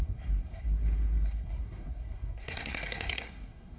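A short burst of rapid full-auto airsoft gunfire, under a second long, a little past the middle, over a low rumble of wind on the microphone.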